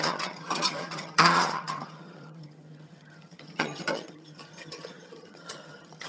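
Scrap metal being handled: lengths of metal garage-door rail and a rusty metal rack clattering, knocking and scraping against each other as they are shifted about. The busiest, loudest clatter comes at the start and again about a second in, then single clanks about three and a half seconds in and near the end.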